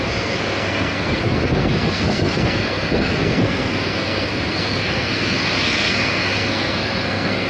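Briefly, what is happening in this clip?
Turbofan engines of a taxiing Boeing 787-9 Dreamliner running at low taxi thrust: a steady loud jet whine and rush over a low hum.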